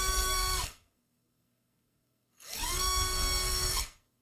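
Flycolor MT2204 2300kv brushless motor spinning a Racecraft T5045 propeller on a thrust stand at full throttle: a loud high whine cuts off about a second in. About two and a half seconds in it spools up again with a rising pitch, holds steady, and cuts off near the end.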